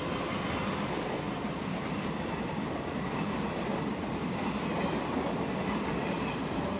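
Passenger train passing close by: the steady, continuous noise of its coaches rolling along the track.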